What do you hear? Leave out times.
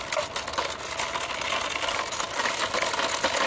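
Kick scooter with large 205 mm wheels rolling over rough, bumpy asphalt: a continuous fast clatter and rattle.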